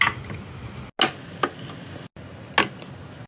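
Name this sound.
objects set down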